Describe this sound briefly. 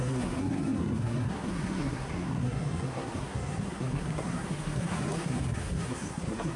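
City street traffic noise.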